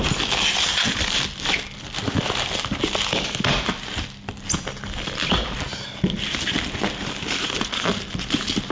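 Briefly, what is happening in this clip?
Black plastic packaging crinkling and rustling as it is handled and pulled off cardboard boxes, with frequent short knocks and scrapes from the boxes being moved.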